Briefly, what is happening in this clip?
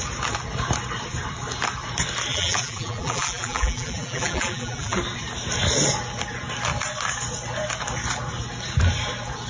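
Stickerless 3x3 speed cube being turned fast by hand, its plastic layers clicking and clacking in irregular runs of turns.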